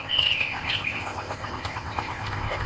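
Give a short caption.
Forest birds calling: repeated pairs of short, high, downward-sliding chirps.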